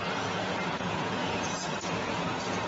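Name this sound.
lead weights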